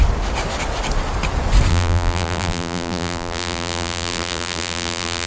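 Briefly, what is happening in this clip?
Knife blade scraping along wood in quick repeated strokes, shaving thin curls off a stick for fire tinder.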